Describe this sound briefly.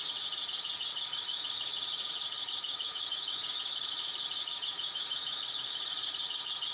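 Compressed-air blow gun held open, a loud, steady, high-pitched hiss as it blows dirt and debris out through a car radiator's fins. The top of the hiss dips briefly a few times.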